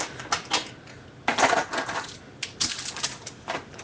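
Lipstick tubes and eyeshadow compacts clicking and clattering as they are handled: a string of irregular sharp clicks, with a denser clatter about one and a half seconds in.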